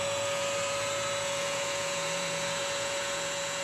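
Bissell CrossWave wet/dry vacuum running its self-cleaning cycle in the cleaning tray: the motor and brush roll run steadily with water flushing the brush roll, a steady whine over a rushing noise.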